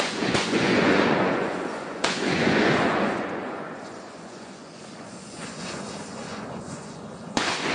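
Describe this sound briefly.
Polenböller, powerful Polish firecrackers, going off one after another: about six sharp, loud bangs, each trailing into a long rolling echo.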